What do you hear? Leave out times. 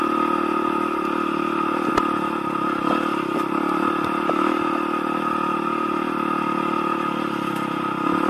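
Enduro motorcycle engine running steadily while riding a rough dirt trail.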